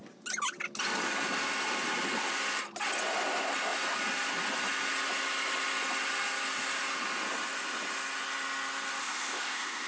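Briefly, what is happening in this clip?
Kärcher electric pressure washer running, its motor humming under the hiss of the water jet striking the ground.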